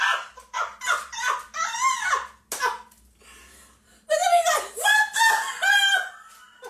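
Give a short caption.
Women laughing hard and loudly, in high-pitched peals that stop and start, with a few words mixed in.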